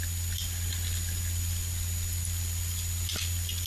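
Computer mouse clicking a few times, sharp single clicks about half a second in and twice near the end, over a steady low electrical hum.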